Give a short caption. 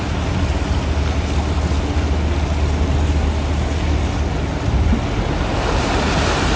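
Steady low rumble of a large motor yacht's engines running at low revs.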